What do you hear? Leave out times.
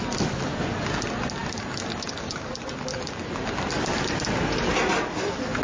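Outdoor street ambience: indistinct voices of people nearby and scattered sharp clicks and taps.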